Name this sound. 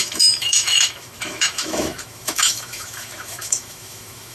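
anchor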